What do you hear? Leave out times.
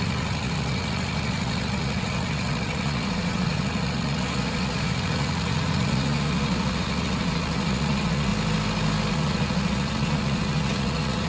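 Toyota Land Cruiser hardtop's engine running at a steady idle.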